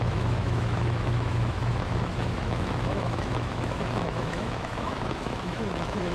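Steady rain falling on the street as an even patter, with a low hum underneath that fades about halfway through.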